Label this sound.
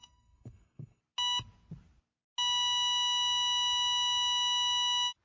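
heart monitor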